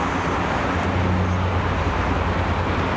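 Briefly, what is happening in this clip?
Military helicopters flying over, a steady loud rotor and engine noise with low hum tones underneath.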